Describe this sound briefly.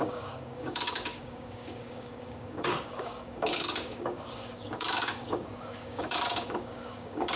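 Ratchet wrench with a 36 mm socket on the generator pulley nut of a Porsche 356 engine, worked in short strokes.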